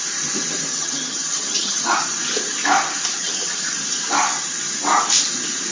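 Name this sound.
water tap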